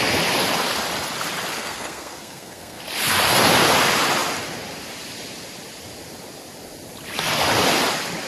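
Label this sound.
sea waves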